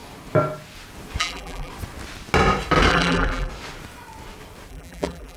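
Kitchen handling sounds: a few sharp knocks of things being set down on a worktop, and the loudest clatter about two and a half seconds in, trailing off over about a second. A last sharp click comes near the end.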